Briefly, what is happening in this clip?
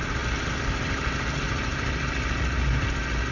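Helicopter in flight, heard from its open cabin doorway: steady engine and rotor noise, loudest in the low range.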